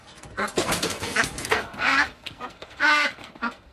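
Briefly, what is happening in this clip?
Broody duck on her nest quacking loudly.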